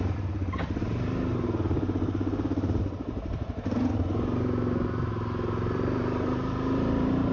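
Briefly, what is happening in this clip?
Suzuki motorcycle engine pulling away and accelerating.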